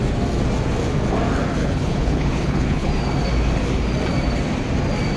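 Shopping cart wheels rolling over a store floor, a steady rumble, with store background noise. From about halfway through, a faint high chirp repeats about once a second.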